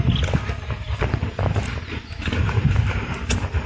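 Footsteps of a person walking up to and onto a pedestrian suspension bridge's deck of concrete slabs on steel strips, heard as irregular knocks and clicks.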